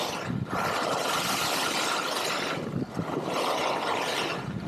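Skis carving on firm groomed snow: a loud scraping hiss that swells through each turn, with brief lulls about half a second and three seconds in between turns.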